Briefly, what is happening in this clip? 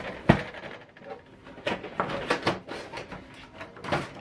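Handling noise from a Canon PIXMA TS7451 inkjet printer and its USB cable: irregular plastic knocks, clicks and rustles as the printer is turned around on the desk and the cable is moved about.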